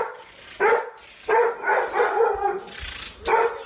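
Pet dog barking repeatedly, loud sharp barks about once a second.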